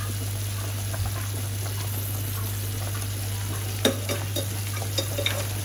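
Tomato broth boiling hard in a stainless steel pot, bubbling and spattering steadily over a low hum. A few sharp clicks of chopsticks against the pot, the loudest about two thirds of the way through.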